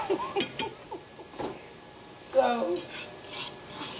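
A utensil scraping and stirring against the bottom of a skillet of sautéing chicken, mushrooms, peppers and onions, in a few short strokes.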